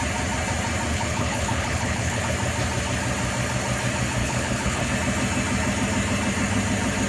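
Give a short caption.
Primus P6 commercial washer-extractor spinning its drum at speed: a steady motor hum with a fast, even rhythm from the rotating drum.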